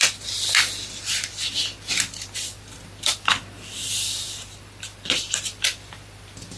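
Paper being folded and creased by hand: faint rustling and sharp little snaps of the sheet, the two loudest near the start about half a second apart, with a soft sliding rustle in the middle.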